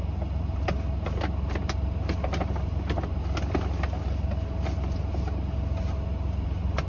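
Steady low hum of a truck idling, heard from inside its cab, with scattered crackles and clicks of shopping bags and product packaging being handled.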